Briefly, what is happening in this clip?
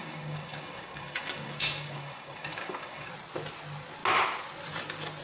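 Hands working a globe artichoke: scattered light clicks and crackles as its tough leaves are bent open and pulled off.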